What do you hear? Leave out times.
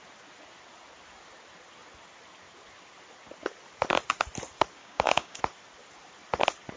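Steady hiss of rain falling on vegetation and standing water.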